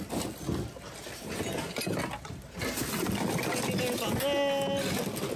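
Voices of other people in a busy store mixed with the light clatter of plastic household items being handled in a bin; louder and busier from about halfway in, with one drawn-out pitched voice or note near the end.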